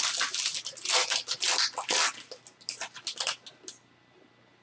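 Crinkling, crackling plastic or foil card-pack packaging being handled and torn as trading cards are unwrapped, in a run of rustles that dies away about a second before the end.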